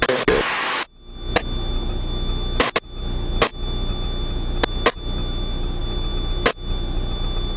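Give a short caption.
Extra 300L's six-cylinder Lycoming engine and propeller droning steadily in cruise inside the cockpit, with a faint high steady whine. The drone is broken by repeated sharp clicks and brief dropouts in the sound.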